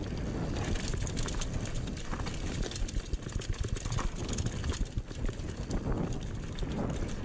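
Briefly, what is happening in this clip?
Mountain bike ridden fast down a dirt singletrack, heard through a GoPro action camera's microphone: wind buffeting the mic over the rumble of the tyres, with frequent rattling clicks from the bike over bumps.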